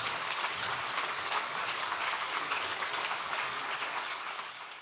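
Audience applauding, a dense steady clapping that fades out and then cuts off near the end.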